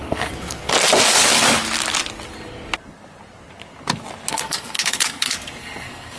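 A car tyre rolls over a bag of corn snacks: the bag bursts with a loud crunching crackle about half a second in, lasting under a second. After a brief lull, the tyre rolls onto a row of plastic disposable lighters, which crack and snap in a run of sharp clicks for about a second and a half.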